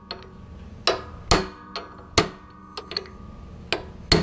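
Hammer striking a steel socket held on a hex-head bolt of a pressure washer pump's aluminum head: four hard metallic knocks and several lighter taps, each with a short ring. The blows shock loose bolts whose zinc plating has seized against the aluminum body.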